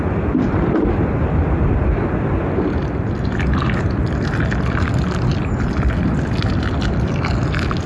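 Water pouring in a thin stream from an enamel kettle into an enamel bowl of whole tomatoes, a steady trickling splash that sets in about three seconds in. Before it, two short knocks, the second the louder.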